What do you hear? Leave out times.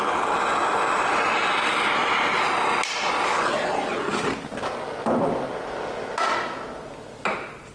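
A heat gun blowing steadily as it warms the engine's front cover.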